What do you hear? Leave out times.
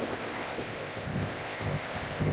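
Heavy rain pouring steadily.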